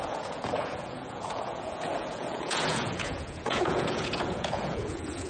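Skateboard wheels rolling on concrete, with several sharp board clacks and landing thuds, the loudest about two and a half and three and a half seconds in.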